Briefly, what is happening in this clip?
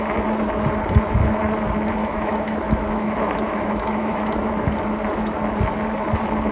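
Electric bike hub motor whining steadily while riding, with wind buffeting the microphone and a few short knocks from bumps in the road surface.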